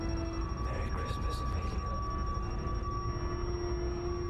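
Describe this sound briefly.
Science-fiction spaceship interior ambience.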